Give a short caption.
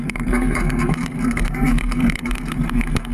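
Continuous rumble of a rigid, unsuspended 2013 Fatback fat bike rolling down dirt singletrack, heard through a camera fixed to the bike: fat-tyre noise, trail bumps and frame rattle running loud and unbroken.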